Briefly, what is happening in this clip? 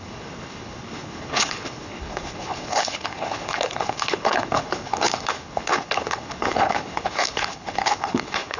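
Small cardboard blind box being handled and opened by hand.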